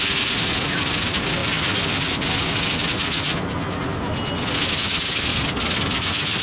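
Rapid rubbing strokes on a sheet of drawing paper as the dark shading of a portrait is worked by hand, in two long spells with a short break in the middle.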